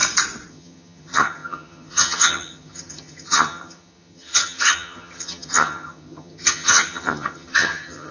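Air from a small plastic air pump bubbling through a tube into the water of a Sea-Monkeys tank, aerating it: about a dozen short squelching bubble pops at irregular spacing, roughly one or two a second.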